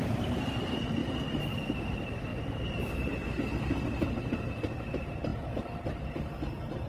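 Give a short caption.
Metra bilevel commuter cars rolling past along the platform, a steady loud rumble of steel wheels on rail.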